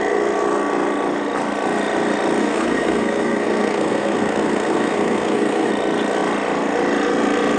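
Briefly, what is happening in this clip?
Refrigerant recovery machine's compressor running with a rapid, even pulsing while pulling refrigerant out of an air conditioner.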